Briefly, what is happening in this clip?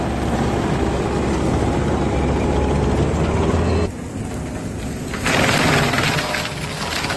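A New Holland compact track loader's diesel engine running hard while its IronCraft disc mulcher grinds through brush and small trees, with a clattering of wood being shredded.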